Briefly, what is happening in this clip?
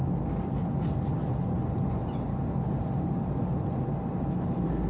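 Inside a JR Hokkaido KiHa 54 diesel railcar on the move: steady engine and running noise with a thin, steady whine over it and scattered light clicks.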